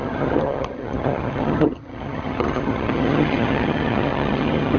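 Hands handling a knit sneaker close to the microphone: rubbing and scraping over a steady background rumble, with a few knocks, the loudest about one and a half seconds in.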